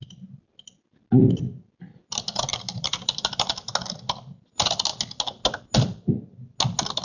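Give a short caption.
Typing on a computer keyboard.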